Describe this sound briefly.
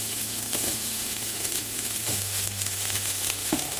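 Cubed potatoes with sliced onion and ginger sizzling in hot oil in a frying pan, stirred and scraped now and then with a metal spatula.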